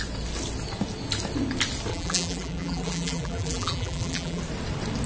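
Fingers mixing rice with dal and greens on a steel plate, making soft, wet, irregular clicks.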